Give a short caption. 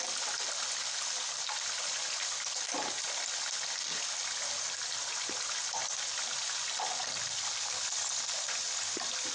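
Suji kachoris deep-frying in hot oil in a shallow pan, done golden brown on both sides: a steady sizzle with scattered crackles and light clicks as they are lifted out with a slotted spoon.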